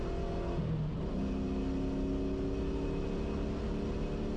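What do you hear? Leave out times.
A Ford SN95 Mustang's engine, heard from inside the cabin, is driven hard around a track. Its pitch climbs under acceleration and falls back at shifts and under braking several times, over steady road and wind noise.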